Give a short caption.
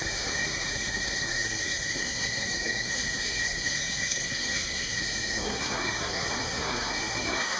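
Zipline trolley pulleys running along the steel cable.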